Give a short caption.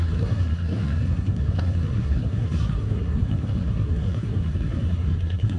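Off-road vehicle engine running and revving.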